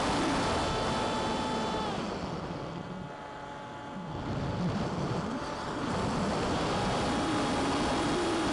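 Electric motor and propeller of a Skyfun foam RC plane, heard through its onboard camera under heavy wind rush. The motor's whine drops in pitch about two seconds in and fades as the throttle comes back, the overall noise dips for a moment, and the whine returns at its earlier pitch about seven seconds in.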